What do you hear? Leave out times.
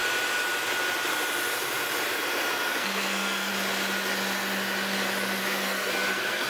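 Vacuum cleaner motor running steadily: a loud rushing hiss with a constant high whine.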